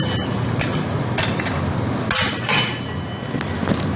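Kitchen utensils and dishes clinking and knocking during food preparation: about six short, sharp clinks with a brief ring, the loudest a little past halfway.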